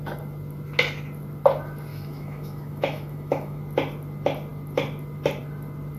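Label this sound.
clicks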